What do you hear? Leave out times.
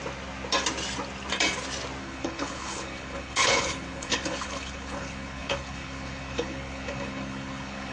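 Metal spoon stirring chicken pieces in sauce in a stainless steel pot.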